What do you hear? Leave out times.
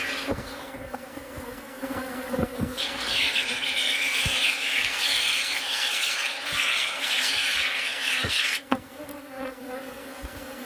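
A swarm of Africanized (killer) honey bees buzzing steadily around the hive.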